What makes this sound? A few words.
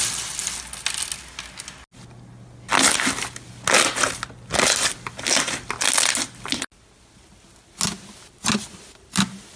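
slime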